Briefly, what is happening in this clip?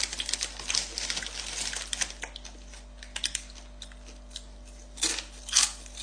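Doritos tortilla chips crunching as they are bitten and chewed, with crinkling of the chip bag: a dense run of crisp crackles.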